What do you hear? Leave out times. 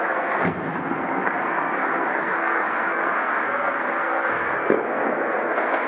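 Steady ice rink noise during hockey play, with a few sharp knocks of sticks and puck against the ice and net.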